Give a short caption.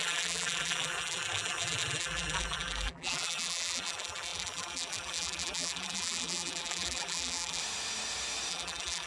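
Electric drill boring through the steel radiator support of a car, running steadily under load as the bit cuts into the metal.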